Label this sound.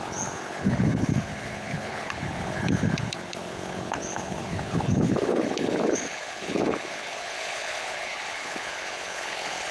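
motor scooter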